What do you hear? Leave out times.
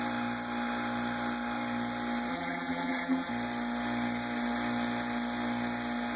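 Homemade fusor running with plasma lit: a steady mains hum from its 60 Hz high-voltage supply over the drone and hiss of its vacuum pumps.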